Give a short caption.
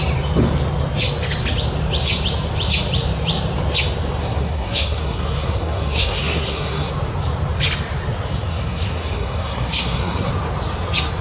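Birds chirping in short, repeated high calls over a steady low rumble.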